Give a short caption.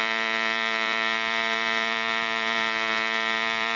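Mills 1.3 cc vintage model diesel engine turning a propeller, running at a steady high pitch.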